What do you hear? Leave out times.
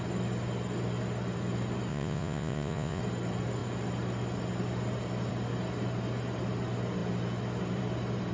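Steady low hum of a rolled-ice-cream machine's refrigeration unit under the steel cold plate.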